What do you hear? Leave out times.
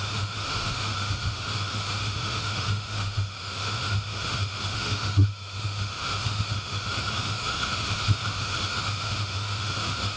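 Steady road noise of a car cruising at speed: tyre and engine hum with a low drone, broken by a few brief thumps from the road surface.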